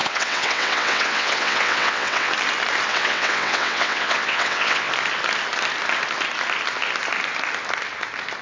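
Audience applauding a choir: dense clapping that starts suddenly just after the singing ends, holds steady, and dies away near the end.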